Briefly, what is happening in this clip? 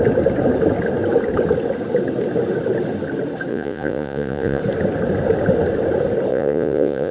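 Muffled underwater rushing recorded through a camera's waterproof housing.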